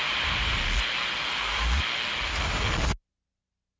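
Loud, rain-like static noise effect with deep booms about one and two seconds in, cutting off suddenly into silence a little after three seconds.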